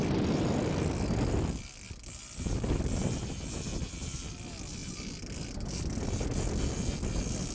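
Wind buffeting the microphone over the steady running of a boat's engine, dropping briefly about one and a half seconds in.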